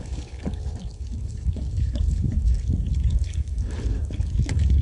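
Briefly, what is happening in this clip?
Water poured from a plastic jerrycan onto loose soil at the base of a sapling, trickling and splashing.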